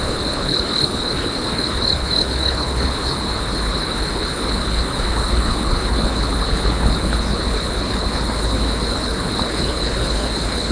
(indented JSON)
{
  "title": "Shilin District, Taipei - early in the morning",
  "date": "2012-06-23 05:31:00",
  "description": "Early in the morning, River bank, Sony PCM D50 + Soundman OKM II",
  "latitude": "25.11",
  "longitude": "121.57",
  "altitude": "140",
  "timezone": "Asia/Taipei"
}